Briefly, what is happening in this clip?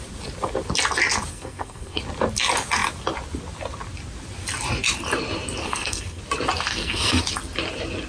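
Close-miked mouth sounds of someone eating soft fettuccine Alfredo: quiet chewing with wet smacks and clicks at an irregular pace.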